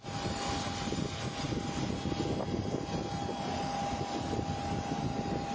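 Jet aircraft engine running steadily: a constant high whine over a loud low rumble.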